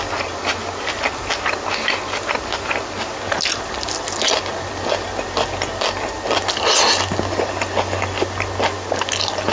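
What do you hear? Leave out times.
Close-miked chewing and biting of a hand-eaten meal of cuttlefish in chilli sambal, rice and raw kenikir greens: irregular crunchy bites, wet mouth sounds and small clicks.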